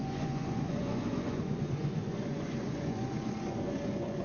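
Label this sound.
crossing alarm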